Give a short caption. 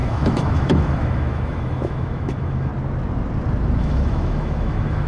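Street traffic.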